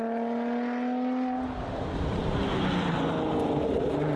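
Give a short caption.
Lotus Exige Sport 410's supercharged V6 driven hard, its note climbing as it revs and dropping at each gear change, again and again.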